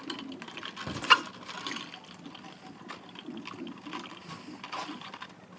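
Drink being sipped through a plastic straw from a foam cup, faint slurping with small clicks and one sharp click about a second in.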